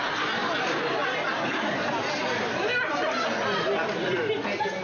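Indistinct overlapping voices, a crowd chattering, with no single clear speaker.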